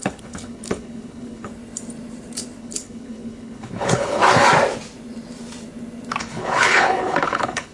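Metal saw-chain links clicking and rattling as a 52-link chain is fitted around the guide bar of an Echo CS-353ES chainsaw. Two louder scraping rattles come about halfway and near the end.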